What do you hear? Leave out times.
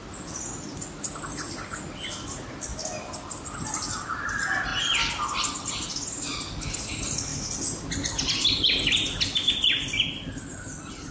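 Bushland bird chorus: several birds calling at once.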